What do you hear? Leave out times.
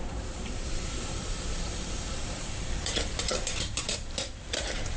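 Seasoned glass noodles sizzling in a hot iron pot over low heat.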